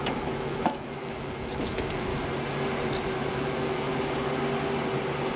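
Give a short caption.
Universal carrier's Ford flathead V8 engine running steadily.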